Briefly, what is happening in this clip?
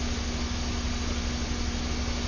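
Steady hiss with a low electrical hum and a fainter higher hum tone, unchanging throughout: the recording's own background noise, with no speech.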